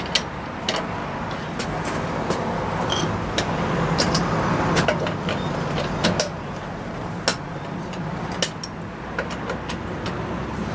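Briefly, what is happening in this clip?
A socket ratchet wrench on car wheel nuts, giving scattered ratcheting clicks over a steady background hiss.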